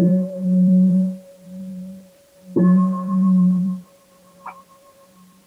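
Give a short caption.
A meditation bell rung in a series of three strikes to close the session.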